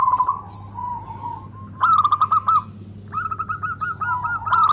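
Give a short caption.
Zebra dove (perkutut) cooing.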